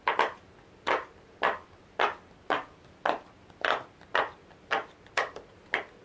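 Silicone pop-it fidget toy having its bubbles pushed through one after another on its loud side: a run of sharp pops, about two a second.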